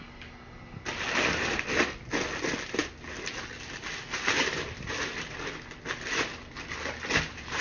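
Thick clear plastic bag liner crinkling and rustling as hands pull it open and gather it inside a styrofoam fish-shipping box, starting about a second in and going on in irregular bursts.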